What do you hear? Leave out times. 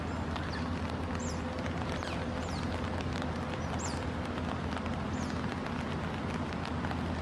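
Steady rain falling on a river's surface, with scattered short high chirps from smooth-coated otters.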